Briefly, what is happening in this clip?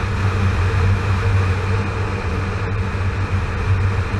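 2009 Yamaha FZ6R's 600 cc inline-four engine running steadily at cruising speed.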